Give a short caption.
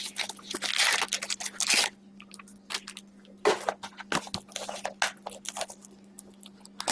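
Trading cards being flipped through and slid against one another by gloved hands: irregular rustling and scraping swishes, over a faint steady hum.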